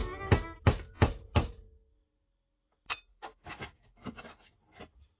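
Six mallet blows, about three a second, driving a walnut handle onto the tang of a gouge clamped in a vise. After a short pause comes a run of small, sharp cracks: the walnut handle splitting.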